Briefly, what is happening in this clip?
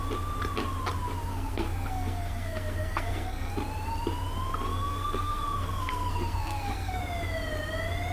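Emergency vehicle siren in a slow wail.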